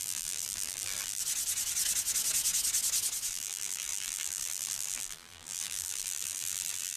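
320-grit waterproof sandpaper rubbed quickly back and forth along a hand-carved wooden chopstick to smooth it: a fast, even rasping. It breaks off briefly about five and a half seconds in, resumes, and stops about a second before the end.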